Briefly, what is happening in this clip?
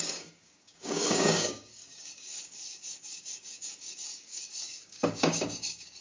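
Hand scrubbing and wiping the aluminium clutch release bearing guide spigot of a bell housing.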